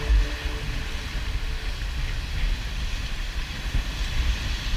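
Wind noise on a head-mounted action camera's microphone, a steady low rumble, over surf washing around sea rocks.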